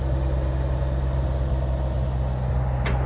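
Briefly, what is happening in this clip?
Bobcat 763 skid-steer loader's diesel engine running under way.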